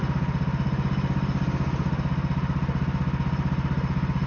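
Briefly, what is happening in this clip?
Portable bandsaw sawmill's gasoline engine running at a steady idle.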